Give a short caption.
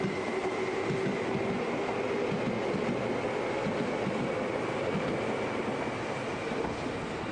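Yellow Seibu Railway commuter electric train running close past, its wheels clicking over the rail joints over a dense rumble with a steady whine.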